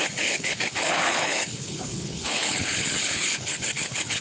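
Compressed air hissing loudly through a rusted, non-working air impact wrench on its air hose, in short spurts and a steadier rush, without the hammering of the impact mechanism.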